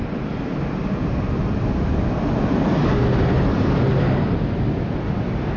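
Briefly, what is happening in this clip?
An electric-hauled passenger train arriving along the platform track.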